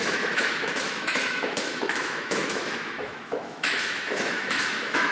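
Irregular thumps and taps a few times a second, each with a short echo in a large hall: footfalls and a bouncing rubber ball from a helper moving around out of sight. The knocks grow louder from about two-thirds of the way in.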